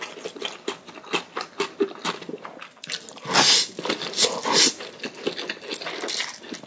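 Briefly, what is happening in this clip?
A person eating close to the microphone: steady chewing broken by loud, crunchy bites, the crunch of chonggak (young ponytail radish) kimchi eaten with instant noodles.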